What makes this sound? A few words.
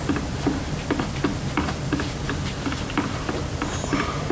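ticking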